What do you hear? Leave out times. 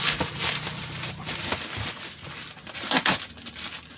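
Plastic bubble wrap being crinkled and pulled off a cardboard box.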